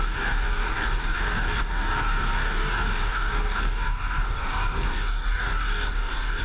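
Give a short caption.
Go-kart engine running at speed, heard from on board, its pitch rising and falling a little as the throttle changes.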